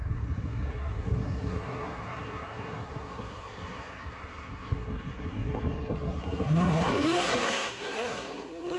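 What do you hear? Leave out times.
Supercharged Chevy short-bed pickup making two hard launches with burnouts.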